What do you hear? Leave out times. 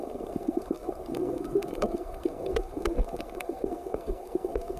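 Underwater sound picked up by a camera submerged over a coral reef: a steady, muffled gurgling wash with many scattered sharp clicks.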